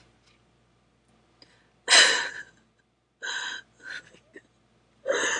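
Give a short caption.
A person's ragged, distressed breathing.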